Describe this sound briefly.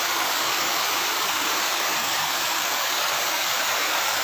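Heavy downpour: rain falling steadily on foliage and roofs, a dense even hiss.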